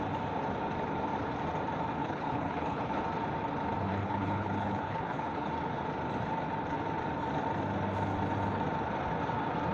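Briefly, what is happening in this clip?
Nut-and-screw type plano milling machine running.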